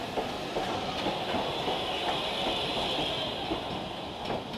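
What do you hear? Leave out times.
BR Standard Class 5 steam locomotive and its coaches passing alongside: a rumble that builds and fades.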